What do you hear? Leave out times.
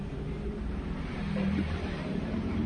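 Motor vehicle engines running steadily in street traffic, a constant low hum over a wash of road noise.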